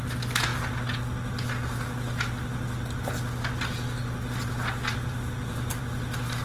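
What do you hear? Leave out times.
Steady low room hum with faint, scattered rustles and clicks of paper sheets being handled and shuffled.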